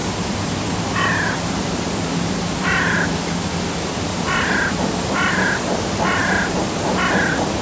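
A crow cawing six times, short caws with the last four about a second apart, over a faint steady low hum.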